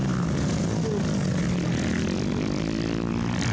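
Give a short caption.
Motocross dirt bikes racing through a dirt turn, their engines running hard and revving.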